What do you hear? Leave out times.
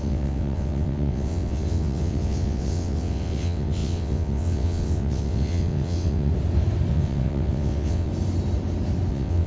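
A BNSF freight train passing on the next track.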